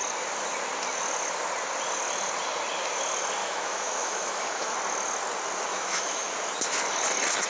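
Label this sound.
insects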